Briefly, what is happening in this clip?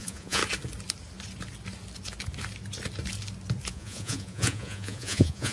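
Slime being pressed, stretched and squeezed by hand, with irregular crackling, popping and tearing as it pulls apart and is worked, over a faint steady hum.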